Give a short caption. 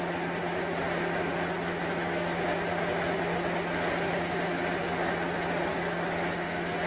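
A steady low buzzing hum with one strong held tone, unchanging throughout.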